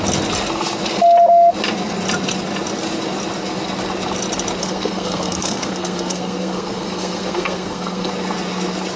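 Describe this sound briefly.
Steady road and engine noise inside a patrol car driving at pursuit speed, with a constant low hum.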